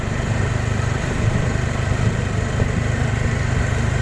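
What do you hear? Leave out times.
Small motorcycle engine running steadily while riding along, with road and wind noise.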